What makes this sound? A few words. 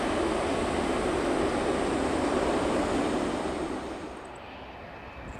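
jet airliner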